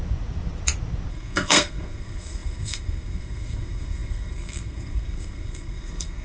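Small scissors snipping cotton yarn, a sharp click a little before one and a half seconds in, with a smaller click just before it. This is the yarn being cut off after the last crochet stitch. Faint ticks and rustles of the yarn being handled follow.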